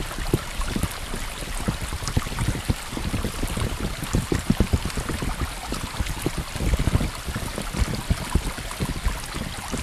los angeles, 2007, rain in the mountains, invisisci